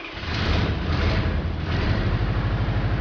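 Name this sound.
car engine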